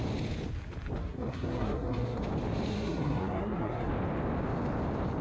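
Heavy wind buffeting the camera microphone during a fast downhill ride: a loud, steady rushing noise that eases briefly between a half and one and a half seconds in.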